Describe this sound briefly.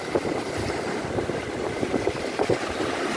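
Wind buffeting the microphone over the steady wash of sea waves, with a few short knocks.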